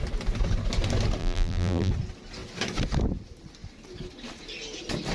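A flock of young domestic pigeons cooing, with many sharp clicks and rustles over the first three seconds, then quieter.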